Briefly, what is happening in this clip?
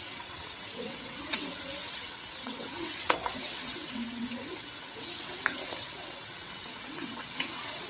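Vegetable pakodas sizzling steadily as they deep-fry in hot oil in a kadai. Scattered sharp clicks come from a metal slotted spoon knocking against the pan as the fritters are turned.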